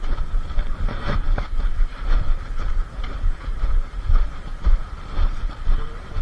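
Railway platform ambience at a train station, dominated by a loud, unsteady low rumble from a body-worn camera's microphone being jostled while walking beside a train, over a faint steady hum. A few knocks sound at the start and about a second in.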